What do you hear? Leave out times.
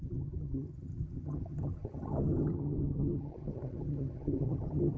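Underwater sound picked up by a GoPro Hero5 in shallow sea water: a muffled, irregular rumbling and rushing of water moving around the camera, rising and falling in uneven surges.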